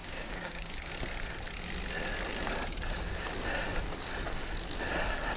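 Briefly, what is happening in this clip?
Mountain bike riding along a dirt and pine-needle singletrack: a steady rumble of knobby tyres rolling on the trail, with the bike rattling over the bumps.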